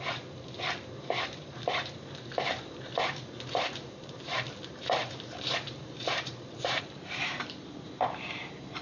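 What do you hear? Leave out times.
Kitchen knife slicing soaked shiitake mushrooms on a cutting board.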